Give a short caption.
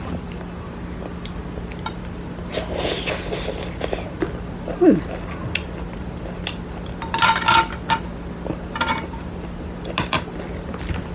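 A person chewing a mouthful of rice noodles, with scattered short smacks and clicks.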